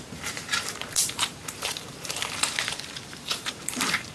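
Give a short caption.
Thick silver slime being kneaded and stretched by hand, giving dense wet clicks and crackles.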